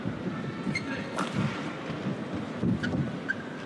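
Badminton rally: racket strikes on the shuttlecock, with the sharpest crack about one and a half seconds in and duller hits near the end. Short shoe squeaks on the court sound over a steady arena crowd murmur.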